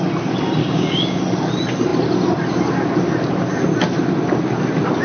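An engine idling steadily, with short high chirps repeating about once a second over it.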